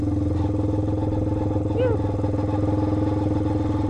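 Kawasaki Binter Merzy (KZ200) single-cylinder four-stroke motorcycle engine running at a steady pace while under way, with no revving. A short voice sound comes about two seconds in.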